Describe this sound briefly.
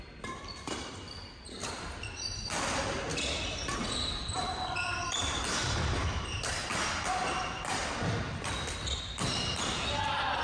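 Badminton play in a large, echoing gymnasium: sharp racket strikes on shuttlecocks and thuds of feet landing on the wooden floor, many times over.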